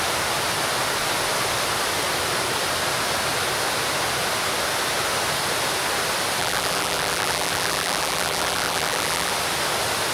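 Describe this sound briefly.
Fountain water pouring from a raised bowl and splashing into the pool below: a steady, even rush of falling water.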